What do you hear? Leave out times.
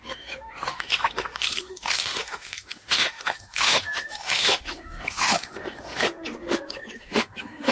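Close-miked chewing of sauce-dipped crispy chicken nuggets with a bubble-crumb breading, an uneven stream of loud crunches and crackles as the coating breaks between the teeth.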